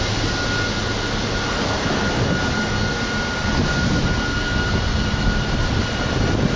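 Steady machinery drone, a low hum with a thin constant whine, over a rushing haze of wind and sea noise.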